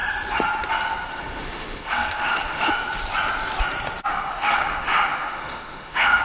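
A hunting bird dog barking in repeated runs of rapid, clear-sounding barks: it is baying at a game bird it can see, pretty surely perched in a tree, to hold it for the hunter.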